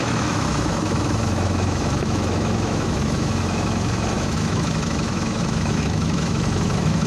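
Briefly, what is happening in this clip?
Off-road vehicle's engine running steadily at low revs.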